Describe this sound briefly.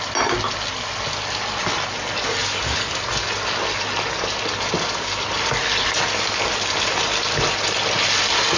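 Minced pork and mushrooms sizzling in a frying pan as they are stirred with a wooden spatula, the sizzle slowly growing louder.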